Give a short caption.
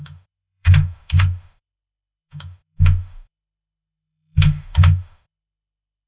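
Clicks of a computer keyboard and mouse, in five short groups of mostly two taps each, every tap with a dull thud.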